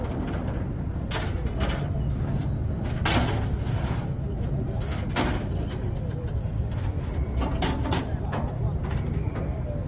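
Low steady rumble of an idling truck engine under crowd voices, broken by a few sharp metallic knocks, the loudest about three and a half seconds in and another about two seconds later.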